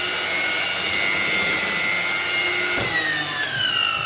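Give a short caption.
Electric hand mixer beating icing sugar into icing, its motor whining steadily.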